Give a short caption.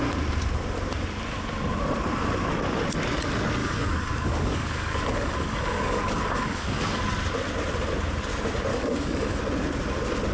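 Motor vehicle under way on a rough road: a steady low rumble of engine and road noise, with wind on the microphone.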